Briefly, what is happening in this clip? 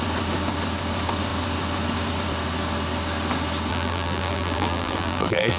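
Scattered light clicks and knocks of hands working in a car's engine bay, opening the airbox and fitting a drop-in panel air filter, over a steady low hum.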